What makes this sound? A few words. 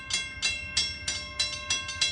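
crossing bell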